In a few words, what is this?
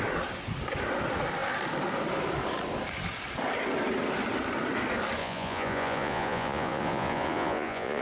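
skateboard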